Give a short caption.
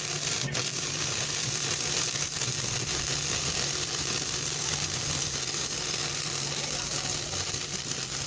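Stick (shielded metal arc) welding: the electrode's arc crackling and hissing steadily as a bead is laid around the base of a steel pipe on a steel plate, with a low steady hum underneath.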